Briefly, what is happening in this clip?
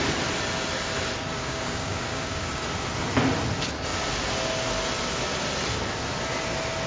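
Steady mechanical running noise with a low hum and a steady whine.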